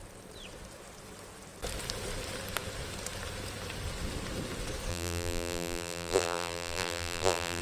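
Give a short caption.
Chopped frog meat with chilies and garlic sizzling in a wok.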